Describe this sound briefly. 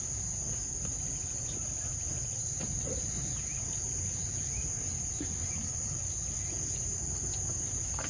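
Insects chirring in a steady high-pitched drone that never lets up, over a low outdoor hum, with a few faint clicks scattered through it.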